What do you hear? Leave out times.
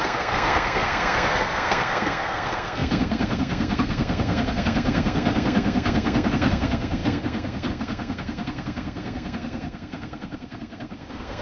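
Model steam trains running with their added realistic sound: a steady rumble and rattle of wheels on the track.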